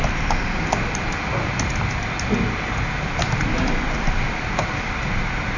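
Sparse, faint keystrokes on a computer keyboard as an IP address is typed, over a low steady background hiss.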